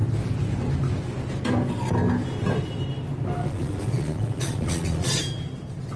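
Stainless steel bowl and mixer-grinder jar knocking and clinking together as cooked rice is tipped into the jar, a few sharp knocks with the loudest a little over one and a half seconds in.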